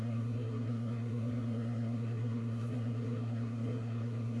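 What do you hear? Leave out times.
Steady low electrical hum: one strong low tone with fainter higher overtones, unchanging throughout.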